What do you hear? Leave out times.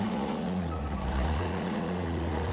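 Off-road truck engine revving up and down over and over, its pitch rising and falling.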